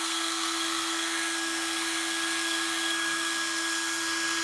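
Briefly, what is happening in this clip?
Mallory Master Travel compact hair dryer running steadily, a level motor whine over the rush of blown air.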